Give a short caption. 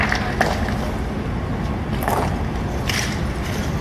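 Ceremonial rifle drill.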